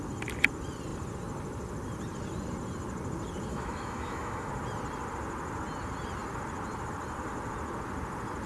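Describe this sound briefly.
Outdoor background.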